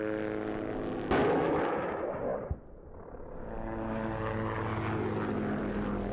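MD 500-series light helicopter flying past, a steady engine and rotor drone made of many even tones. About a second in, a sudden loud rushing blast cuts in and fades over about a second and a half, after which the helicopter drone comes back.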